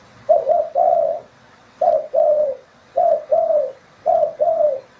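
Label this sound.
dove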